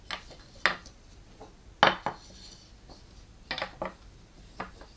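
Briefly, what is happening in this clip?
Small wooden toy animals being set down and shifted on a cloth-covered tabletop: about a dozen sharp, irregular wooden knocks and clicks.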